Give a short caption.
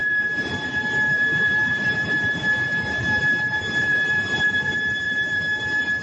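Steel billet induction heater running: a steady high-pitched whine from the induction coils, with fainter overtones above it, over a constant machinery noise.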